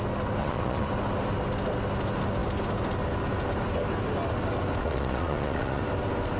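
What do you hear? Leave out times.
Cabin sound of a 2005 New Flyer D60LF articulated diesel bus under way: steady engine drone and road noise.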